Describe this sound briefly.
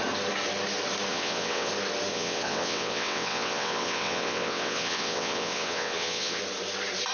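A metal fork scraping and clinking against a frying pan on a gas stove, with food sizzling in the pan. There are a few louder clanks.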